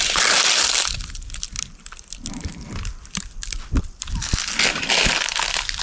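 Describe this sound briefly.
Dry leaf litter and brush rustling and crackling as long vine stems are pulled and dragged through dry undergrowth by hand, in two louder spells.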